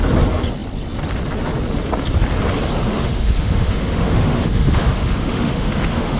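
Mountain bike riding fast down a dirt trail, heard from a rider-mounted action camera: wind buffeting the microphone and tyres rumbling over the ground, with a few sharp clicks and rattles from the bike along the way.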